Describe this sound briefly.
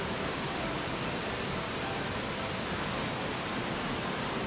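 Waterfall: falling water making a steady, unbroken rushing noise.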